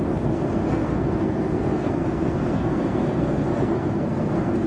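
Steady airliner cabin noise at cruising altitude: engine and airflow rumble heard from inside the passenger cabin, an even hum with no changes.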